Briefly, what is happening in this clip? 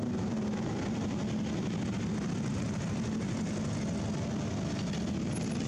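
Motorbike and scooter traffic.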